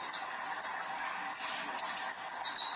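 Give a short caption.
A young male olive-backed sunbird singing busily: rapid, high chirps and short twittering trills in quick phrases with only brief gaps.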